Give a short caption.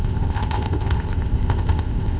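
Typing on a computer keyboard: faint, irregular key clicks.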